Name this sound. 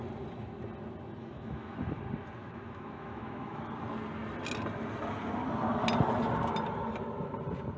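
passing car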